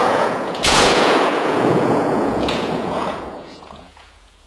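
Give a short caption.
Four loud gunshots from hunting guns.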